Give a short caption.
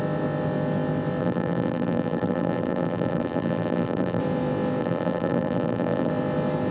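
Steady in-flight cabin noise of an Airbus A330-300: a constant drone from the jet engines and airflow, carrying several steady hum tones.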